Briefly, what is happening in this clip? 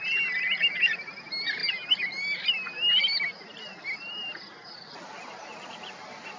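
Flock of resting shorebirds calling.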